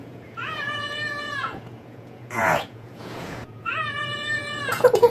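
Two high meow-like calls about three seconds apart, each held for about a second with a quick rise at the start. A toddler's rapid giggling follows near the end.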